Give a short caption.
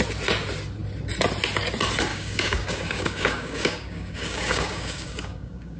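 Paper flour bag rustling and a measuring spoon scraping as tablespoons of flour are scooped out, with a scatter of small clicks and taps.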